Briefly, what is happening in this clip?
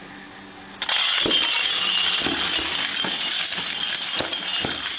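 Twin-shaft shredder's rotating cutter discs crushing one thing after another: a soccer ball flattened and torn.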